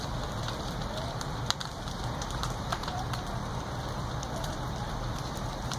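House fire burning: a steady hiss with scattered sharp crackles and pops of burning timber, one louder pop about one and a half seconds in.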